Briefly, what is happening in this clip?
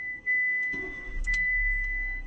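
A click.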